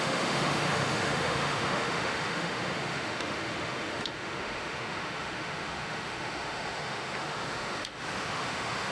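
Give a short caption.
Road vehicles passing, the noise swelling and fading.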